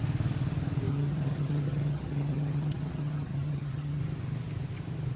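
A motor engine running steadily with a low, even drone.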